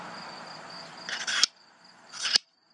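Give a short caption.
Handling noise as a telescope finder is turned in the hands.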